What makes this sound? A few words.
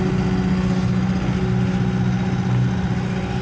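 skid steer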